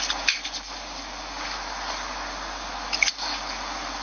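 Crackling and clicking handling noise from a wired earphone's inline microphone as its cable is fiddled with, over a steady hiss. The clicks cluster in the first second, with a few more a little after three seconds in.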